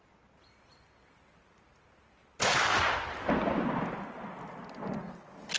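A single gunshot about two and a half seconds in, loud and sharp, with a long rolling echo that dies away over about three seconds. Near the end comes a sharp click.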